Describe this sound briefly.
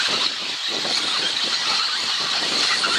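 Several 4WD radio-controlled off-road buggies racing together, their motors making a steady high whine under a constant rush of tyre and track noise.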